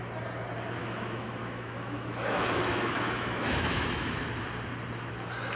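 Inline hockey rink during play: a steady electrical hum under the general noise of the game. Two louder swells of noise come about two and a half and three and a half seconds in, the second with a low thud, then die away.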